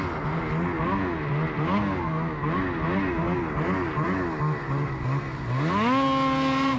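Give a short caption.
Ski-Doo snowmobile engine under constant throttle changes.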